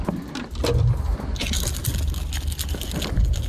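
A small snapper hooked on a topwater lure shaking and being handled: clicks and rattles of the lure and hooks, with a burst of rustling about two seconds in over a low handling rumble.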